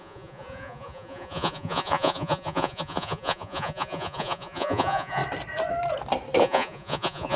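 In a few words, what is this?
rooster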